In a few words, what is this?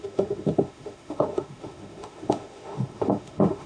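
lock parts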